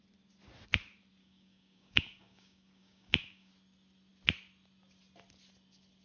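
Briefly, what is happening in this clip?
Finger knuckles cracking as the masseur pulls the client's fingers one by one.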